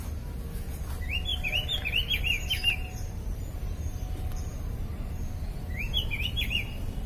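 A bird calling in two runs of quick, repeated chirps, one about a second in and another near the end, over a faint low rumble.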